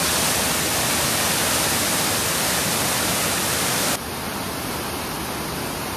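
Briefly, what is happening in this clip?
A powerful river rushing, a loud steady wash of water noise.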